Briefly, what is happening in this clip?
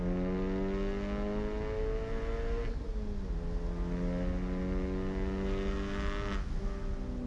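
Honda Civic Type R's turbocharged 2.0-litre four-cylinder heard onboard at full throttle around a track, the revs climbing through the gears and dropping under braking several times.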